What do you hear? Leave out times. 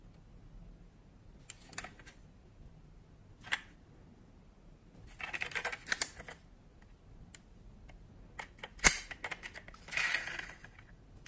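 Fingers handling small diecast metal toy cars: scattered light clicks, taps and rustles as the models are turned over and their parts moved.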